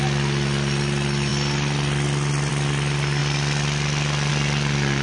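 New Holland tractor's diesel engine running hard at steady high revs, pulling in soft dirt and putting out black exhaust smoke.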